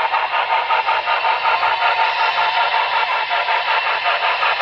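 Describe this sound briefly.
Model Union Pacific 4-8-4 steam locomotive and freight train running along the layout track: a steady, thin running sound with a fast, even rhythmic clatter.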